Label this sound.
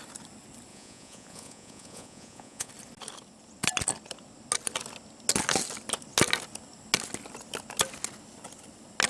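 mussel shells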